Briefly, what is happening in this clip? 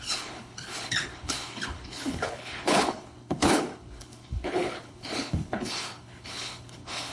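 Latex balloons being blown up by mouth, with repeated puffs of breath and rubber squeaking, and three loud sharp balloon pops.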